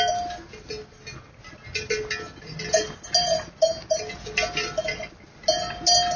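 A bell on a grazing cow clanking in irregular runs of strokes, one fixed ringing note each time, with short gaps between runs and the strokes coming thickest near the end.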